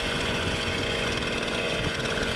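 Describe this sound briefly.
Two-stroke chainsaw cutting lengthwise along a log, its engine pitch sagging as the chain bites into the wood and climbing again as the load eases, over and over.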